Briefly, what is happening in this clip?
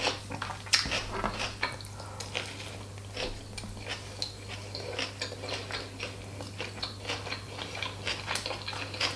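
Close-miked chewing and biting of food.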